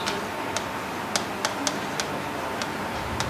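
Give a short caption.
Stylus tip tapping and clicking against an interactive display's screen while a formula is written by hand: about a dozen short, sharp clicks at an irregular pace.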